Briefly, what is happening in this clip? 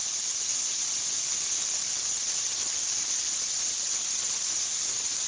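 Chicken pieces sizzling in a frying pan on high heat: a loud, even hiss that holds steady throughout.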